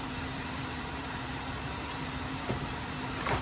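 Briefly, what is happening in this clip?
Steady low workshop drone, with a few sharp clicks and knocks from parts and tools being handled while a car battery's hold-down bracket and cover are taken off.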